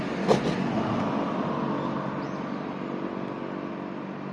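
A motor vehicle's engine running with a steady drone that slowly fades, with one brief sharp sound about half a second in.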